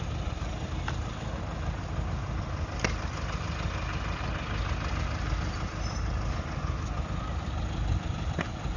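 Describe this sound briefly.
Diesel engine idling steadily, with a few sharp knocks.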